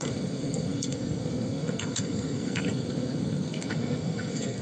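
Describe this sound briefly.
Steady low hiss of a portable gas stove burner running under a pot, with a handful of light clicks and taps from a glass jar and utensils being handled.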